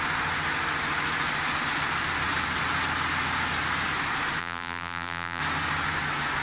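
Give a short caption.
Ford 5.4-litre three-valve V8 running steadily in drive with a light load, both VCT solenoids plugged in, with a slight ticking that is being diagnosed as a possible bad cam phaser.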